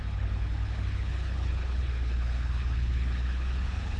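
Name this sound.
car engine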